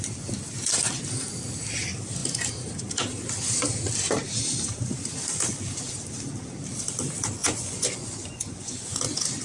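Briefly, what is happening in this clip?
Bushcraft knife carving a notch into a fresh green branch.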